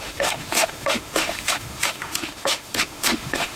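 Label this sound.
mortar and pestle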